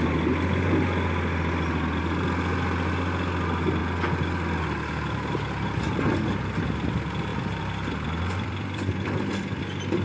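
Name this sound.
tractor engine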